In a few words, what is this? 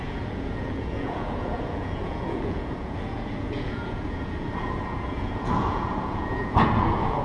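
racquetball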